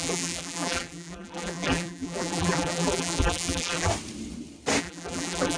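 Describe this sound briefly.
A long-handled tool scraping and scooping old straw bedding and muck off a pen floor, with a few sharp knocks of the tool.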